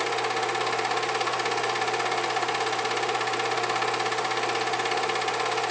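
8mm film projector running: a steady mechanical whirr with hiss and a constant low hum, unchanging throughout.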